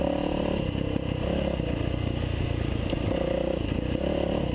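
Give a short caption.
Dirt bike engine running hard on a trail ride, its pitch rising and falling again and again with the throttle.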